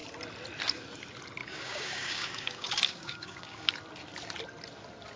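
Shallow seawater lapping and trickling among breakwater rocks, with a few light clicks.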